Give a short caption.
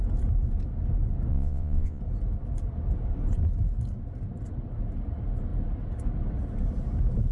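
Steady low road and tyre rumble inside the cabin of a moving Tesla Model X, an all-electric SUV, with faint clicks now and then.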